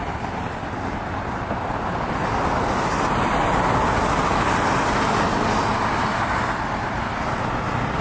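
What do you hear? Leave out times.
Steady road traffic noise: cars running by.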